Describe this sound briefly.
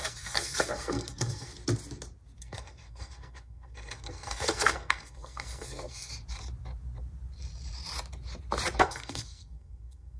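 Paper stickers and sticker sheets being handled, peeled and pressed down: rustling in several short bursts.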